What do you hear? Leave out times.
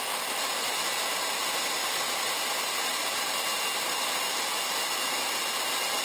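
Homemade turbojet built from a small turbocharger running steadily with a loud jet rush and a faint high whistle.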